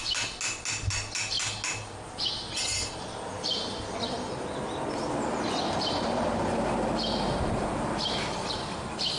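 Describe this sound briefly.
Small birds chirping in the background throughout.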